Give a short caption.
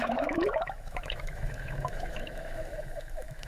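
Underwater sound picked up by a submerged camera.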